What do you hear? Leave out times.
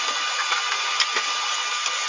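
A faint steady high-pitched whine, with a few light, sharp clicks scattered through as metal tweezers place small gold star pieces on resin-filled keychain molds.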